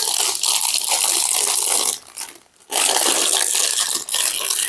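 Clear plastic packaging bag crinkling as hands unwrap a foam-packed part, in two stretches with a short pause a little over two seconds in.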